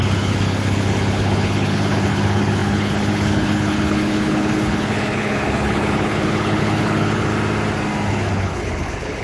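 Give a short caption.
Dump truck engine running at raised speed to drive the hydraulic hoist as the dump bed tips up: a steady drone.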